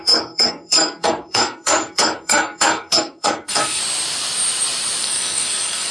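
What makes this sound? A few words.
hammer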